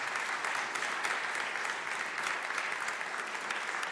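Audience of a roomful of people applauding: dense, steady clapping.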